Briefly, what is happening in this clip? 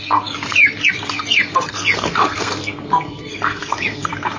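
Chicken chicks peeping loudly in a rapid string of short, falling cheeps, frightened at being bathed in the water.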